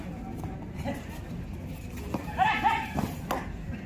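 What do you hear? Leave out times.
Kabaddi players and onlookers shouting during a raid over a steady murmur of crowd noise.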